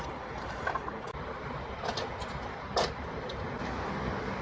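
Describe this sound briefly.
Light clicks and taps of small plastic toy pieces being handled and fitted together.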